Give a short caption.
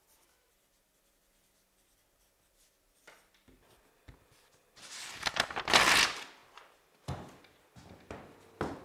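Pen scratching faintly on a notepad.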